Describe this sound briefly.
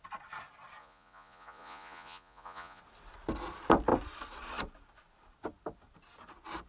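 Wooden floor boards being laid and shifted onto wooden joists: scattered knocks and scraping of board on board.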